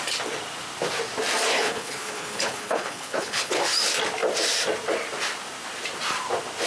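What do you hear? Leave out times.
A gloved hand sweeping sawdust off the top of a freshly sawn maple slab: scattered short brushing swishes and scuffs.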